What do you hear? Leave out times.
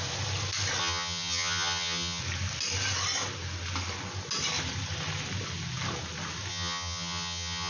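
Flat metal spatula scraping and knocking against a metal kadai while onions and chickpeas are stir-fried, over a steady faint sizzle.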